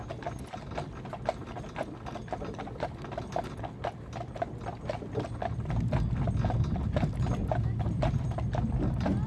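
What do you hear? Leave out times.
Shod hooves of a pair of horses pulling a cart, clip-clopping in a steady rhythm on a tarmac road.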